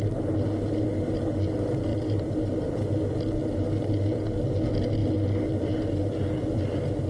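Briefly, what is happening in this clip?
A motor vehicle's engine running steadily at an even cruising speed, with low road and wind rumble.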